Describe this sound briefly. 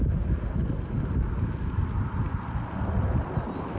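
Wind buffeting the microphone of a camera on a moving bicycle, over the bike's tyre and road noise.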